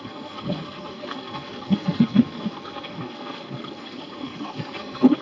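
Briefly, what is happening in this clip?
Flexwing microlight trike's engine and propeller droning steadily in cruise.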